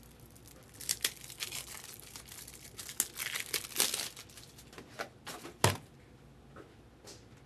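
Packaging of a Topps Chrome Breaker's Delight trading-card box being torn open by hand: crinkly tearing and rustling in bursts for about five seconds, from about a second in, ending with a single thump about five and a half seconds in, then a few faint crinkles.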